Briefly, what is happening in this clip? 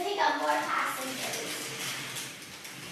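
A young child's voice, speaking or vocalising indistinctly in short bursts during play.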